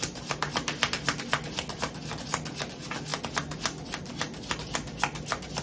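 A tarot deck being shuffled by hand: a fast, uneven run of soft card clicks.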